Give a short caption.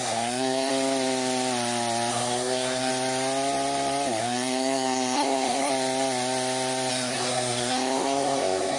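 A new New West two-stroke chainsaw with a 22-inch bar cutting through a thick sonokeling (Indian rosewood) trunk, running steadily under load. Its pitch sags briefly a few times as the chain bogs in the cut.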